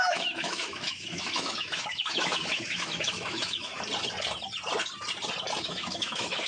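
Several pigs eating together at feed, with continuous wet smacking and slurping.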